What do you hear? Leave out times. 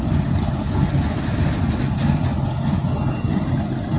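Slow goods train of covered wagons rolling past: a steady low rumble of wheels on rail, mixed with the distant running of the WDG4G diesel locomotive's engine.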